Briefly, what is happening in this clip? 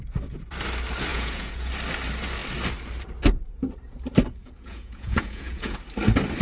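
Bin bags and other items being loaded into a hatchback's boot: many irregular thuds and knocks against the car's body.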